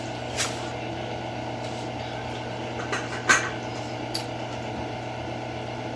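A few light clicks and knocks of kitchen utensils, the sharpest about three and a half seconds in, over a steady low hum.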